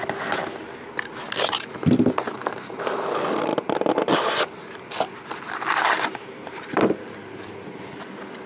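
Cardboard trading-card box and plastic wrapping being handled while the box is opened: scraping and crackling rustles with several sharp knocks and clicks.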